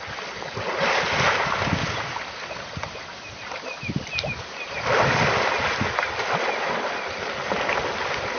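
Water splashing and sloshing as young African elephant bulls wrestle in a waterhole, with heavy swells of splashing about a second in and again about five seconds in, and low thuds of bodies in the water.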